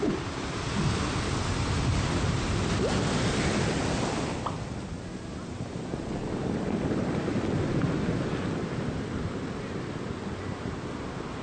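Ocean surf breaking and washing up a sandy beach, the rush swelling and easing back twice, with wind on the microphone.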